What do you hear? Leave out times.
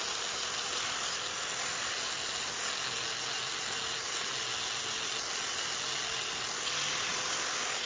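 Angle grinder running and grinding down a weld bead on aluminum, a steady motor whine under a grinding hiss.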